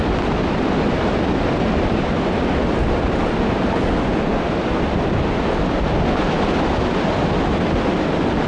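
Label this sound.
wind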